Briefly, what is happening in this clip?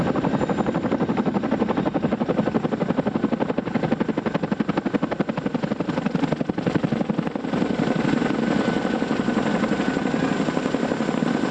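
Army CH-47 Chinook tandem-rotor helicopter flying in to hover.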